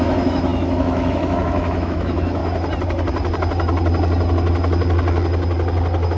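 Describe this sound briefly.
Light single-rotor helicopter flying low overhead.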